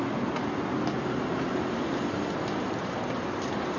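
Steady city street traffic noise: a continuous wash of cars and engines on a wide avenue, with a low steady engine hum under it.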